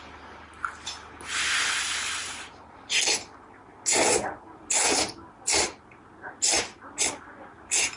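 Person slurping udon noodles: a long breathy draw, then about seven short, sharp slurps.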